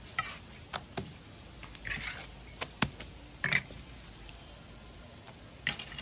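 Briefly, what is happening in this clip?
Hotteok frying in oil on a flat griddle, a steady sizzle, with a handful of sharp metal clinks as the steel hotteok presses are handled on the griddle.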